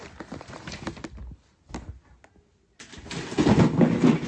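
A cardboard Lego set box being handled close to the microphone: faint scattered taps and rustling, a drop to near silence in the middle, then louder knocks and rustling near the end.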